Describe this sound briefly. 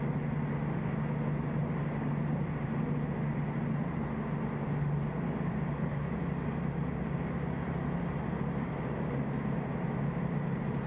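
Steady running noise heard inside the passenger car of a Taiwan Railways TEMU2000 Puyuma electric multiple unit at speed: a deep, even hum with a rushing noise over it.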